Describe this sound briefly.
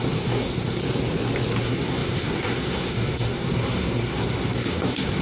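Breadcrumb-coated potato balls frying in hot oil in a pan: a steady sizzle with scattered small pops.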